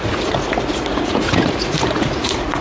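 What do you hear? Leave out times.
A boxer dog licking a frozen popsicle.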